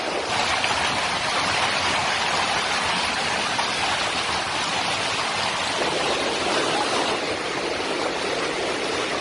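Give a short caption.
Muddy flash-flood water rushing in a broad sheet across a paved road, a steady rushing noise.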